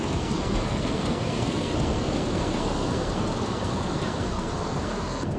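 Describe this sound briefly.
Steady rush of surf breaking on a sandy beach, mixed with wind buffeting the microphone.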